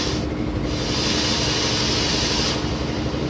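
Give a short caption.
2N3055 transistor amplifier playing FM radio through its speaker.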